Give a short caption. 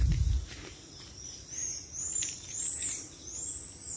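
Four high, thin whistled calls from an animal in the trees, each note rising and falling and each longer than the last.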